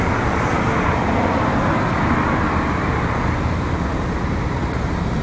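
A car driving past on the street, with steady road traffic noise that slowly fades as it moves away.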